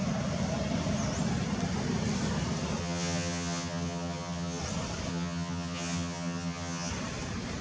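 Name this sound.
background rumble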